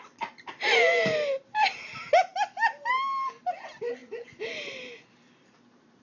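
People laughing hard in high-pitched bursts, dying away about four and a half seconds in.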